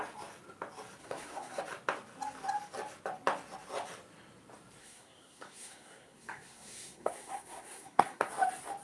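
Chalk writing on a chalkboard: a run of short taps and scratches as letters are formed, with a brief lull around the middle.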